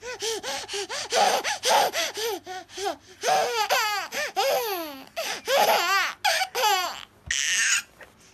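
A baby laughing in a run of short, high-pitched, rhythmic giggles, with a longer gliding squeal of laughter in the middle and a breathy gasp about seven and a half seconds in.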